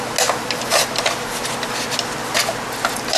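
Irregular sharp clicks and small scrapes of a hard plastic clock case being pried open with a small hand tool, with a quick cluster of clicks near the end.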